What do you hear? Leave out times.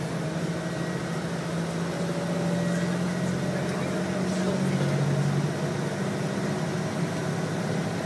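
Steady low drone of a tour coach's engine and road noise, heard from inside the passenger cabin while it drives along.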